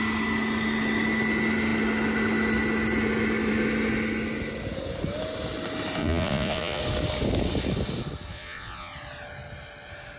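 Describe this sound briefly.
Electric ducted fan of a Freewing L-39 Albatros RC jet (80 mm EDF) running with a steady high-pitched whine.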